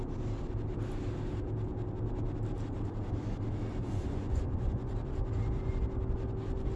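Fingers mixing rice and vegetables on a ceramic plate, a soft scratching and rubbing against the plate, over a steady low hum, with one sharper tick near the end.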